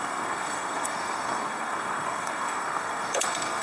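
A small metal camping pot set down onto metal cookware about three and a half seconds in: one sharp clink with a lighter tap just before and after. A faint steady hiss runs underneath.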